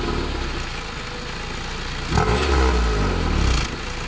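Honda Civic del Sol's D15B7 four-cylinder engine heard at the tailpipe through a 1320 Performance unequal-length header and the stock muffler. It idles, then gets a quick throttle blip about halfway through that rises and falls back to idle. With the stock muffler the exhaust note stays just as quiet as before the header, and the sound cuts off near the end.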